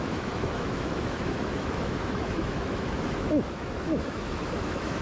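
Shallow rocky stream rushing steadily over rapids. Two short falling tones cut through it about three and a half and four seconds in.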